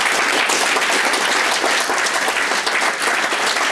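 Audience applauding: many people clapping at once, a dense, steady applause that holds at full strength throughout.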